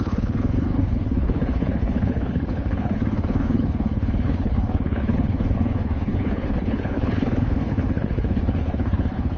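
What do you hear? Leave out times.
KTM 450 four-stroke single-cylinder enduro motorcycle engine running steadily at trail pace.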